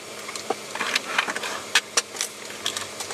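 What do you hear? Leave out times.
Plastic makeup compacts, jars and tubes clicking and clattering as they are picked up, handled and set down on a vanity top. The light knocks come irregularly, sometimes in quick flurries.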